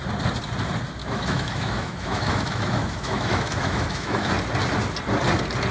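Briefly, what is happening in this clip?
New Holland small square baler running, a steady dense mechanical clatter of the baler over the low rumble of the engine driving it, as a hay bale is pushed out along the bale chute.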